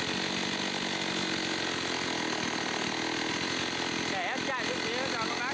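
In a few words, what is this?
chainsaw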